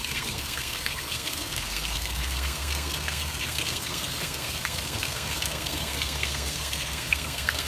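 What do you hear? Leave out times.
Rainwater trickling and splashing down through the cups of a copper cup rain chain, with steady rain dripping around it.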